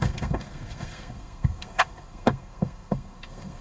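A handful of sharp clicks and knocks, mostly in the second half, as a dashboard-mounted smartphone holder is handled and the phone in its clamp is turned from landscape to upright.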